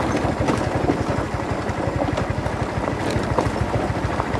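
A vehicle's engine running with a fast, rough low pulsing, with some wind noise on the microphone.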